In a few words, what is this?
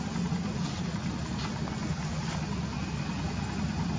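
engine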